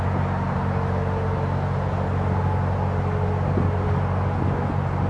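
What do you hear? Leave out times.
Narrowboat's diesel engine running steadily at cruising speed, a low even drone.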